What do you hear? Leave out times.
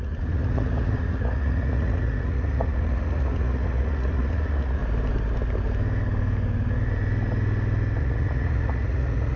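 Honda CRF1000 Africa Twin parallel-twin engine running steadily under way, low-pitched and constant, as heard from a camera mounted on the moving motorcycle.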